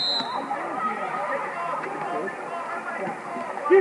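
Overlapping chatter of spectators at a water polo game, with a short, high referee's whistle blast right at the start and a sudden loud shout near the end.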